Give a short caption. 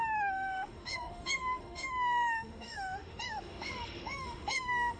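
Puppy crying for its mother.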